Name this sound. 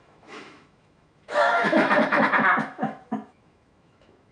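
laughter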